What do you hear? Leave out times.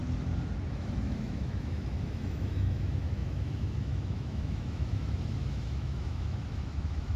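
Wind buffeting the microphone: a steady, unsteady low rumble with an even hiss above it and no distinct events.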